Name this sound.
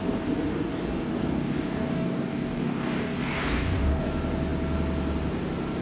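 machinery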